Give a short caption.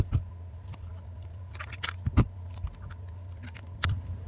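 Scattered sharp clicks and taps from handling a smartphone while rubber bands are stretched and wrapped around it, over a steady low hum.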